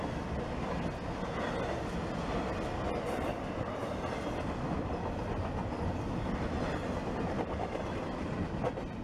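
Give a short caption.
A freight train of intermodal container well cars rolling past at speed: the steady noise of steel wheels running over the rails, with the clatter of the cars going by.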